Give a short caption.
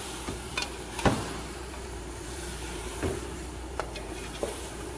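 Cooking on a stove: a steady sizzling hiss with scattered clicks and knocks of a utensil stirring in a pot.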